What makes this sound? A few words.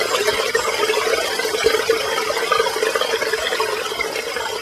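aquarium water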